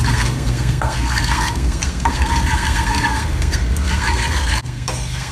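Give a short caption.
Butter sauce sizzling and bubbling in a stainless steel frying pan, with a few clicks and scrapes of a metal ladle stirring against the pan.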